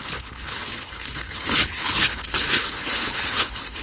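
Irregular rustling and light scraping as a new brake rotor and a white cloth are handled.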